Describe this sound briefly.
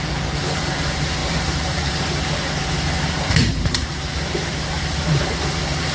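A steady low hum, like running machinery, with a handful of sharp knocks scattered through.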